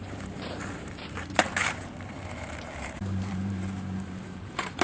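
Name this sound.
skateboard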